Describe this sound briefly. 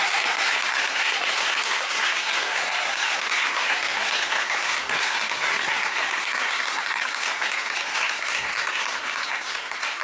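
An audience applauding.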